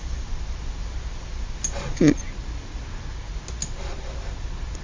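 A handful of faint computer mouse clicks, spaced irregularly, with a brief low voice-like sound about two seconds in.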